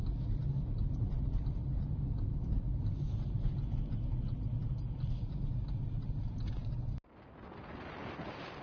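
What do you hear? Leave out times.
Steady low rumble of a car driving, heard inside the cabin.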